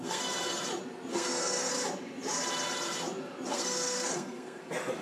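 Bridgeport Romi EZ Path S CNC lathe's axis servo motors and ballscrews rapid-traversing the carriage: four whining moves of about a second each, separated by short pauses.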